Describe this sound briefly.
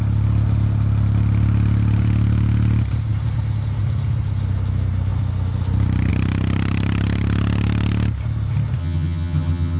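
Kawasaki W800 Street's air-cooled parallel-twin engine running through its stock exhaust at a steady low speed of around 2,000 rpm while riding.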